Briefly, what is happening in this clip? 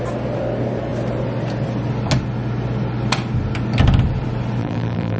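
A steady hiss with a low hum runs underneath.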